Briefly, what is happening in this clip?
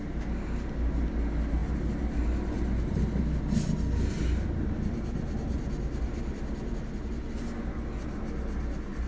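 Faber-Castell Polychromos coloured pencil shading on a colouring-book page: a continuous scratching and rubbing of the pencil lead on paper.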